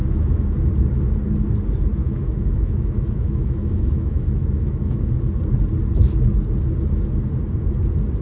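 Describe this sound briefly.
Car driving: steady low rumble of engine and road noise, with a few light clicks.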